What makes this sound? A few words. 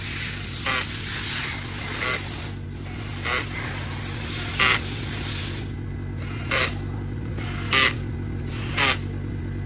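power driver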